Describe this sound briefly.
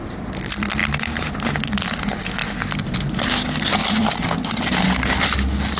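Foil wrapper of a Kinder Surprise chocolate egg being peeled off by hand, crinkling and tearing in many small crackles.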